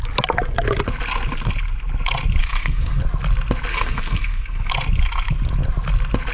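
Sea water sloshing and splashing close around a camera at the water's surface as a cast net full of fish is worked through the water, with irregular splashes over a steady low rumble.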